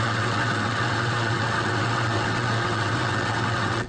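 Steady rushing noise with a low hum underneath; it cuts off suddenly about four seconds in, leaving only a faint hum.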